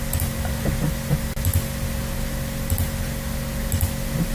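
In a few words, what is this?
mouse click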